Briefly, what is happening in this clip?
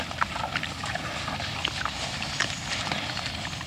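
Herd of wild boar feeding and scuffling over food.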